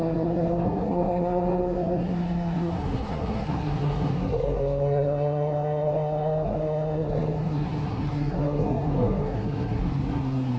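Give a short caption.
Kawasaki Versys 1000's inline-four engine running under way.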